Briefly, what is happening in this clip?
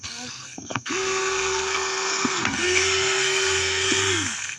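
A toy RC excavator's small electric motors whine as it works its boom and bucket.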